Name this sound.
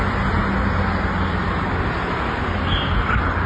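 bulbul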